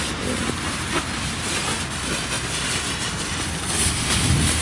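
Small Category 1 ground firework burning with a steady hissing spray of sparks and a few faint crackles. The hiss grows a little louder and brighter about four seconds in.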